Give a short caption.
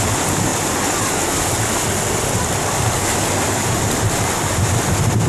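Sea surf washing steadily against rocks, with wind buffeting the microphone in low gusts.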